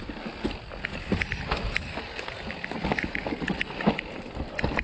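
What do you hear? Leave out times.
Mountain bike riding over dry, rooty forest singletrack: tyres rolling over dirt, leaves and roots with a steady run of rattling clicks and knocks from the bike, and a low wind rumble on the microphone.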